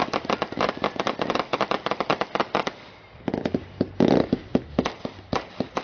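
Fireworks going off in a fast, dense run of sharp cracks. There is a short lull about two and a half seconds in, then a louder burst, and the cracking picks up again after it.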